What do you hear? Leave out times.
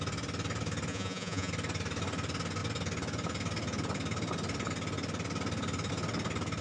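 Outrigger bangka's inboard engine running steadily under way, a loud, even, knocking drone, with water rushing and splashing against the hull and outrigger floats.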